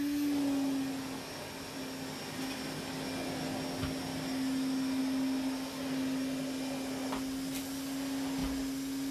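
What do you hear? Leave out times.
Hoover Constellation 867a canister vacuum cleaner running steadily while vacuuming carpet, its motor giving a constant hum with one strong tone.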